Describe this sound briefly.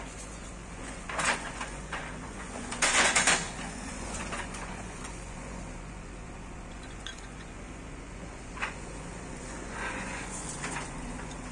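Backhoe loader's diesel engine running steadily while its bucket tears into a building, with clattering crashes of falling brick rubble and metal.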